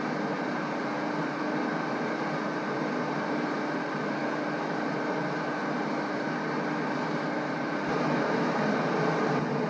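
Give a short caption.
Metal lathe running, a steady mechanical noise with a low hum and a higher whine.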